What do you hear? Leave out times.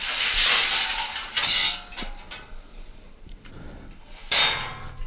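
Sheet-metal chassis panels and fittings of a dismantled UPS clanking and clinking as they are unbolted and handled, with intermittent knocks and a couple of longer stretches of metal scraping and sliding.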